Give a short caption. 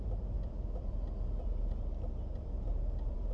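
Low, steady rumble of a BMW X5 3.0d.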